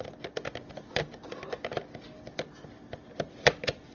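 Irregular small clicks and taps from hands handling a Nikon DSLR with an old manual lens mounted, fingers working the metal lens barrel. The two loudest clicks come about a second in and near the end.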